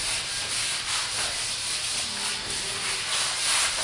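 Whiteboard duster rubbing back and forth across a whiteboard as it is wiped clean: a steady scrubbing.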